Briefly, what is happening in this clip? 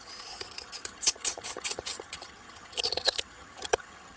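Cooked crab shell being bitten, cracked and pulled apart by hand and teeth, with chewing: irregular sharp cracks and crunches.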